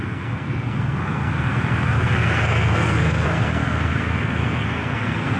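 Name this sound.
traffic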